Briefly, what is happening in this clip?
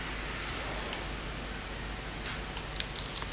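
Irregular clicks of a computer mouse and keyboard, single clicks and short quick runs, over a faint steady hum.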